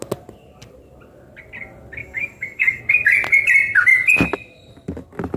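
Yellow-vented bulbul singing a quick run of about a dozen short, bright chirping notes that grows louder over about three seconds. A few dull knocks follow near the end.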